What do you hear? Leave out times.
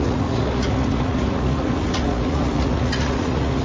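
Commercial kitchen background noise.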